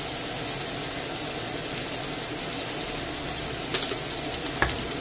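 Chopped onion, garlic and peppers sizzling steadily in a hot frying pan, with two light clicks about four seconds in.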